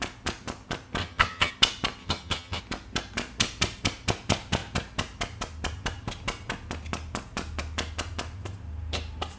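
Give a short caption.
Bristle scalp-massage brush worked rapidly over hair and scalp.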